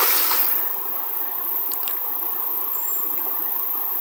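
A cast net slaps down on the river surface with a splash right at the start, dying away within a second. Then a steady wash of water noise.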